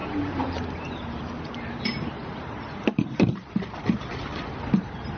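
Steady outdoor background noise like distant traffic, with a few short clinks and knocks about halfway through from the metal wire roasting rack being fitted and clipped around a whole pig.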